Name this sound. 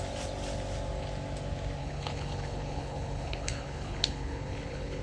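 engine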